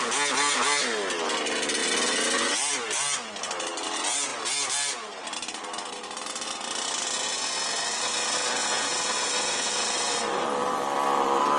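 Small two-stroke petrol engines of 1/5-scale off-road RC cars racing, revving up and down over and over as the cars accelerate and brake through the corners, then running in a steadier high drone in the second half.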